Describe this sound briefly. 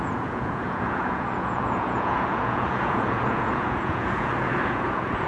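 Airbus A319 jet engines at takeoff power.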